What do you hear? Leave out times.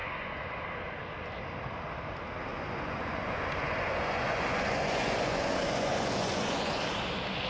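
Scania V8 diesel truck running on the road, engine note over steady road and tyre noise.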